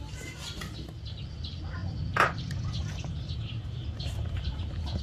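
Spatula stirring and folding thick lapis legit batter in a stainless steel bowl: soft scraping and sloshing, with one sharp click about two seconds in, over a steady low hum.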